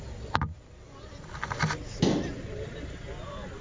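A few sharp knocks, the loudest about two seconds in, over a steady low rumble.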